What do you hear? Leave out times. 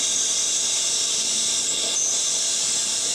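Spindle of an AccTek AKM1325 4-axis CNC router running at high speed, a steady high whine and hiss over a low hum.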